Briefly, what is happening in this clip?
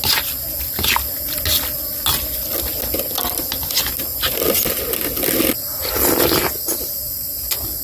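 Spatula clinking and scraping against a metal bowl in irregular taps as a wet mix of boiled eggs and watermelon is tossed.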